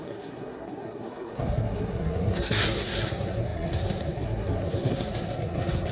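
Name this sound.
furnace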